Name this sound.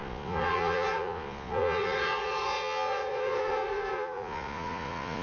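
freight train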